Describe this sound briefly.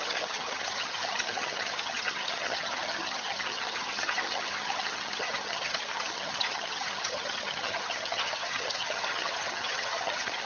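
Shallow rocky creek trickling and babbling over stones, a steady run of water with many small splashes.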